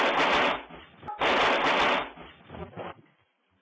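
Two loud bursts of gunfire from an AK-47 rifle in a small room, the first right at the start and the second about a second and a half later, each lasting under a second and overloading the recording.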